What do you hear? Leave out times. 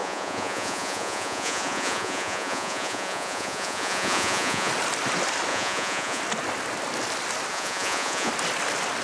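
River rapids rushing and churning around a canoe running downstream through whitewater. It is a loud, steady rush with a few brief sharper splashes.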